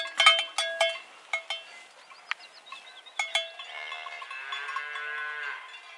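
A cowbell clanking irregularly, each strike ringing briefly. About four seconds in a calf gives a drawn-out, high moo lasting nearly two seconds.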